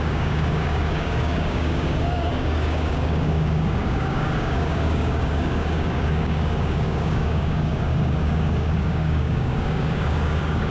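An engine running steadily at an even speed: a constant low drone with a steady rushing hiss over it.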